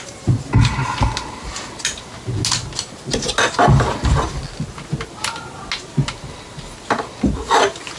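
Irregular small plastic clicks, taps and knocks as a hand-held plastic Transformers figure, the Lord Zarak headmaster from Scorponok, is twisted and its parts moved during transformation. The sharpest knocks come about a second and about three and a half seconds in.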